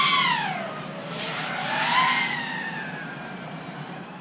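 FPV quadcopter's brushless motors whining. The pitch drops sharply as the throttle is cut about half a second in, rises briefly with a short burst of throttle about two seconds in, then sinks lower and fades.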